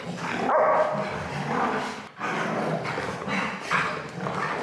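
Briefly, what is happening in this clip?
Dogs barking and yipping as they play-fight, rough and rowdy.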